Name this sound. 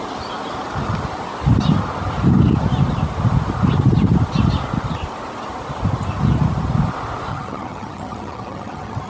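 wind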